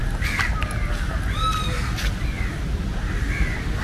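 Crows cawing a few times, scattered short calls over a steady low rumble.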